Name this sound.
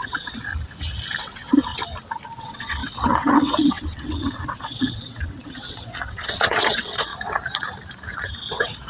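water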